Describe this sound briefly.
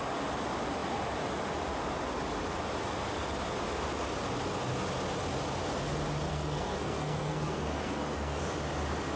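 MTR Kwun Tong Line C-Train running slowly along the elevated track: a steady rumbling running noise.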